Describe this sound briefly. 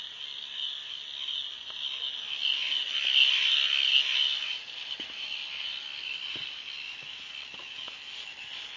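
Electric motor driving the plastic K'NEX gear train of an eight-wheeled model car.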